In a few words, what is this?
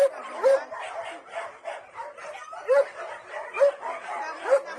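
dog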